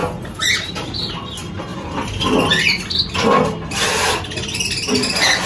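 A mixed flock of small aviary finches, including Java sparrows and Bengalese finches, chirping in short high calls, with now and then a flutter of wings.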